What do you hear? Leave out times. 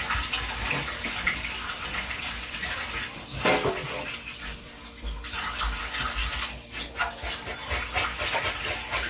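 Kitchen tap running into a metal sink while a fish is washed by hand, the water splashing unevenly.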